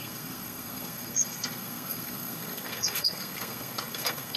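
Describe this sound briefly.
A small red child's tricycle rolling slowly on a concrete sidewalk.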